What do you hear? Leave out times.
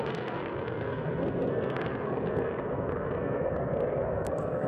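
Jet noise from a departing USAF F-15 fighter's twin Pratt & Whitney F100 turbofans as the jet climbs away: a loud, steady rush whose pitch sweeps slowly downward while its higher part fades as the aircraft recedes.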